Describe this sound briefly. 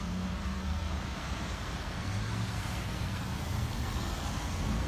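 Road traffic at a busy junction, with buses and cars running and pulling away: a steady low engine rumble throughout.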